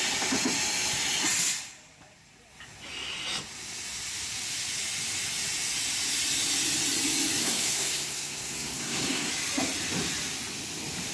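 Steam locomotive hissing steam in a steady rush. About a second in, a sharp click is followed by a drop to much quieter for about a second and a half before the hiss returns.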